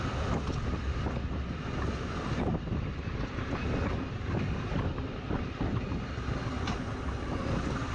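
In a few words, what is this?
motorcycle engine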